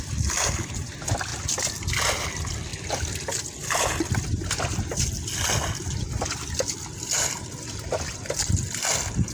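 Hands, feet and a wooden-handled tool working through shallow muddy water, making irregular short splashes and sloshes, several a second at times, as fish are groped for in the mud.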